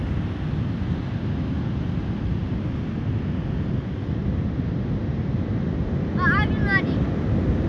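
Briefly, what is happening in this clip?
Wind buffeting the microphone over the steady rush of ocean surf on a storm-swept beach.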